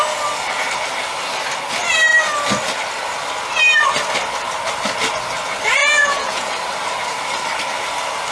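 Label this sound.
cat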